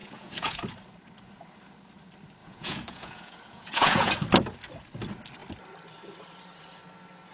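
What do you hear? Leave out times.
Knocks and clattering in a fishing boat as a walleye is put into the live well.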